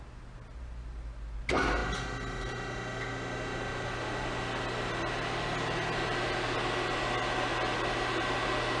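Hydraulic pump motor of a Hoston 176-ton CNC press brake (14.75 hp, 220 V three-phase) switching on about one and a half seconds in with a sudden loud start, then running with a steady hum.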